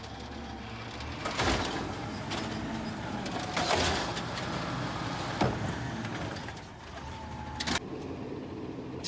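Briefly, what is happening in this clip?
Automated garbage trucks' diesel engines running while their hydraulic arms lift, tip and set down wheeled trash carts. The engine runs steadily, with repeated sharp clunks and bangs from the carts and arms.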